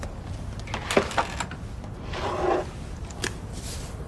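Handling noises: a few light clicks and knocks and a short rustle, over a low steady room hum.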